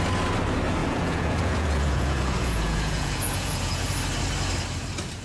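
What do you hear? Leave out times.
Old flatbed truck's engine running as it drives past on a dirt road and pulls away.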